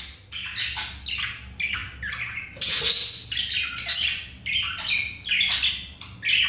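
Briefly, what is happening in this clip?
Budgerigars chattering: a fast, unbroken run of short chirps and squawks.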